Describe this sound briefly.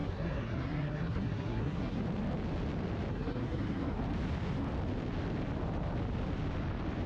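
Strong wind buffeting the body-mounted camera's microphone during a high-speed wingsuit flight, a loud steady rush with low rumble.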